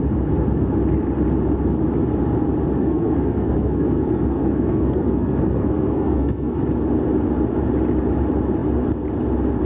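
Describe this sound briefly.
Bombardier Q400's Pratt & Whitney PW150A turboprop and propeller running steadily at low power as the airliner rolls on the ground after landing, a dense drone heard from inside the cabin.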